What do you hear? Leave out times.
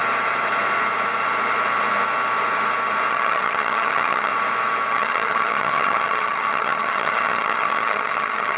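Metal lathe running steadily, a loud even gear whine over the spindle hum.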